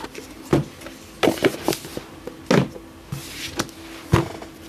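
Tarot card decks and a cardboard card box being handled and set down on a tabletop: a scatter of short taps and knocks, the loudest a little under three seconds in, with a brief soft slide of cards a bit later.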